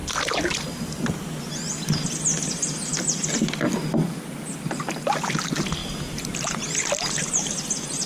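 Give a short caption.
A sit-on-top kayak being paddled off on calm water.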